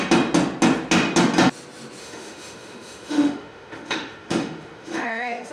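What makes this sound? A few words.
chipping hammer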